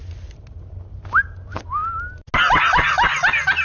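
Two short rising whistled notes, the second gliding up and held a little longer, followed about halfway through by a man's loud laughter in quick repeated bursts that starts abruptly and runs on.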